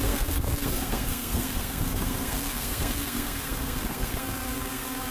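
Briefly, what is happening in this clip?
Multicopter's electric motors and propellers whining steadily, heard from the copter's own camera.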